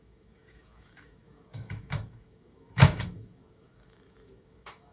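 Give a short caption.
Plastic parts of a dust-collector clamp clicking and knocking against a CNC module as the clamp is fitted on by hand. A scattered series of sharp clicks.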